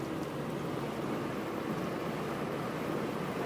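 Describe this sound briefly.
1965 Morris Minor convertible being driven: its small four-cylinder A-series engine runs at a steady cruise under continuous road and wind noise, the engine note shifting a little in pitch now and then.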